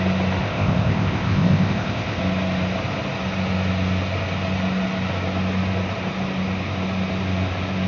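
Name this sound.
combine harvester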